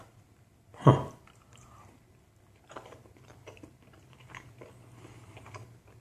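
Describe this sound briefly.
A man chewing a mouthful of barbecue brisket sandwich on a soft roll: quiet wet mouth clicks and smacks throughout.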